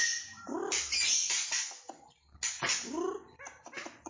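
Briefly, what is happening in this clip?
Caged songbird singing loudly: harsh, rasping high-pitched bursts alternate with sweeping whistled notes.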